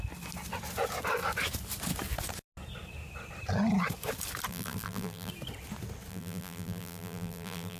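A dog playing in a yard, panting and giving a few short barks, among scattered knocks and rustles. The sound cuts out briefly a little over two seconds in.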